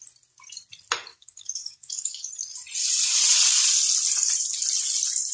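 Hot oil sizzling and crackling around breaded chicken pieces frying in a pan as they are turned with metal tongs, with a sharp click about a second in. The sizzle swells loud and steady about three seconds in.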